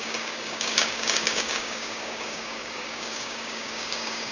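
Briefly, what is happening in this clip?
Steady low room hum with a faint constant tone.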